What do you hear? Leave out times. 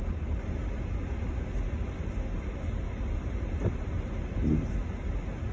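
Car moving slowly through floodwater about 6 to 8 inches deep, heard from inside the cabin: a steady low rumble of engine and tyres in water.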